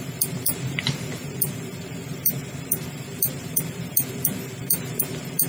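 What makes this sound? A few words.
computer mouse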